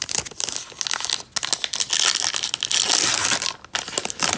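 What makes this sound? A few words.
foil wrapper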